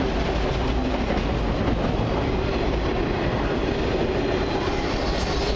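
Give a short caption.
Freight cars rolling past at speed: autoracks, a tank car and covered hoppers, steel wheels running on rail in a steady, unbroken rumble with a constant tone running under it.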